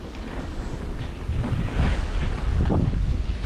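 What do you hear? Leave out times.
Wind buffeting the microphone over a low rumble, with skis scraping across packed, chopped-up snow in a series of surges, one per turn.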